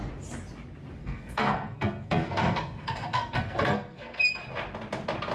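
Refrigerator door opened, then plastic door shelf bins knocking and clicking as they are fitted back into the door, with one short high squeak about four and a half seconds in.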